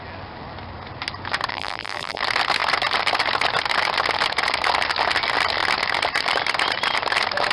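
A crowd of onlookers bursts into loud, sustained clapping about one and a half seconds in, over a low rumble heard at first.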